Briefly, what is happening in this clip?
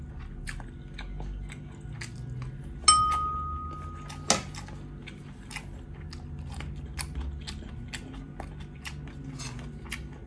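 Close-up eating sounds: chewing and mouth noises with light clicks of a metal fork and spoon on a plate.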